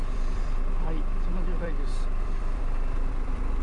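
Hino truck's diesel engine idling steadily, a loud low hum heard inside the cab.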